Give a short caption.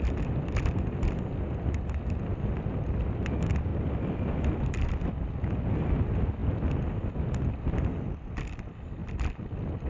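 Wind buffeting the microphone of a camera mounted on a moving bicycle, with a steady low rumble and many short clicks and knocks.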